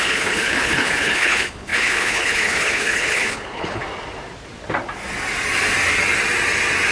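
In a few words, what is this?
spray can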